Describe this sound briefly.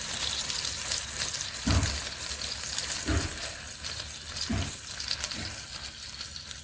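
Marinated chicken thighs frying in hot fat in a cast-iron pot.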